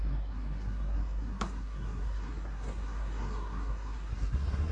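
Motorcycle engine idling with a steady low pulse, its note rising and growing louder near the end as it is revved to pull away.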